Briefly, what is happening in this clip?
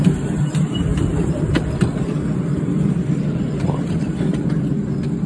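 Miniature railway train running along its track: a steady rumble of wheels on rail with scattered short clicks.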